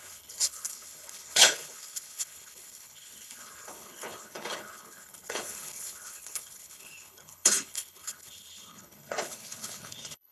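Dosa batter sizzling in a nonstick frying pan, with several sharp clinks and knocks of the pan's glass lid against the pan as it is lifted off and set back on; the loudest knock comes near the start. The sound cuts off suddenly near the end.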